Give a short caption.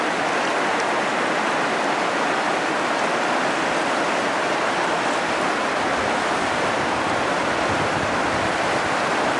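River water rushing over shallow rapids, a steady, even rush.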